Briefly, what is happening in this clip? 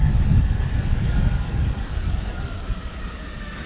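Skateboard wheels rolling over pavement, a steady low rumble that eases off briefly a couple of times.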